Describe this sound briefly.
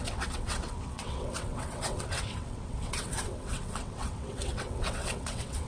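Slime being kneaded and squeezed by hand, making faint, irregular crackles and small sticky pops.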